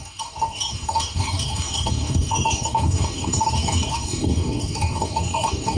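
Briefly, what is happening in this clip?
Many bells on a grazing flock of sheep clinking together continuously.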